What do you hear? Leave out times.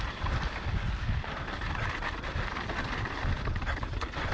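Wind buffeting the microphone of a camera on an e-mountain bike speeding down rocky dirt singletrack, over the steady rush of tyres on dirt and gravel. Many small knocks and rattles come from the bike as it runs over rocks.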